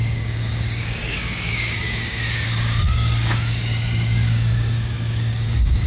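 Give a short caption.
Whine of a DarwinFPV CineApe 25 cinewhoop drone's propellers in flight, its pitch rising and falling with the throttle. A few short low thumps are heard.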